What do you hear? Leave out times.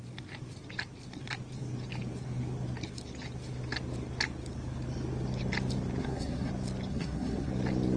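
Chow chow licking and biting a frozen dog ice lolly, with irregular wet clicks and crunches.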